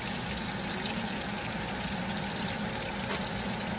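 Breaded chicken cutlets sizzling as they shallow-fry in hot olive and vegetable oil: a steady hiss with small crackles.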